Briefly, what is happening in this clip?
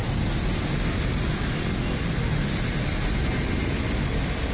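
Steady road traffic: the engines and tyres of passing vehicles, including a heavy truck and a coach.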